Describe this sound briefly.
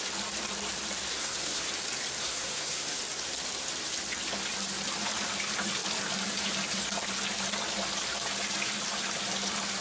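Heavy rain falling steadily.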